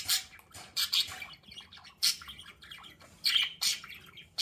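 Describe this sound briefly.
Budgerigars chattering and squawking in a near-continuous run of quick, high, scratchy calls.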